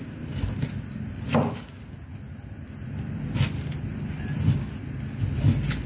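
Several sharp knocks of a large knife chopping into a hard green fruit on a wooden table, about a second apart, over a low steady rumble.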